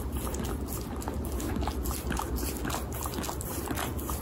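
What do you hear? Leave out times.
A dog licking a person's face close up: faint, wet licking and lip-smacking, many small irregular clicks.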